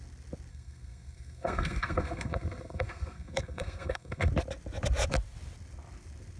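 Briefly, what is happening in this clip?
Handling noise.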